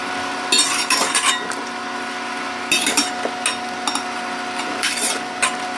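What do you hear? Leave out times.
Steady kitchen-appliance hum made of several steady tones whose pitch shifts a few times, under bagels simmering in a pot of water.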